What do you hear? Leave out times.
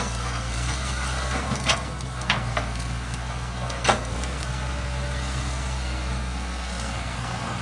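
John Deere 135C excavator's diesel engine running under hydraulic load while it shoves and piles brush.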